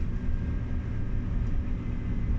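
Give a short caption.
Scania OmniLink city bus heard from inside: the diesel engine and running gear give a steady low rumble that swells several times, with light rattles and a few faint tones that slide up and down.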